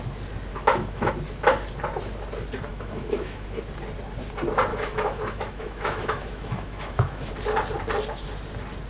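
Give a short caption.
Twelve-day-old flat-coated retriever puppies giving many short squeaks and whimpers as they crawl over one another.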